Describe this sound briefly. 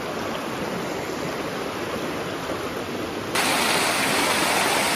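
River rapids rushing steadily over rocks, a constant wash of water.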